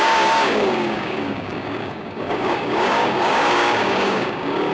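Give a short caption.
Speedway superstock's V8 engine heard from inside the cockpit.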